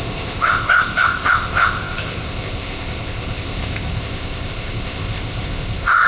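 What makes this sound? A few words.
animal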